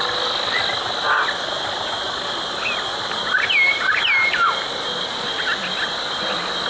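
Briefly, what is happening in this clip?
Marsh ambience.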